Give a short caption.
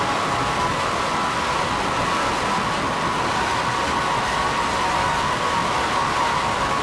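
Soundtrack of tornado footage playing back.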